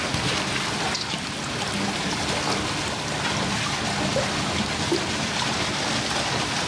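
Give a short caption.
Steady rush of running water, with splashing from two Eurasian otters wrestling in a shallow pool.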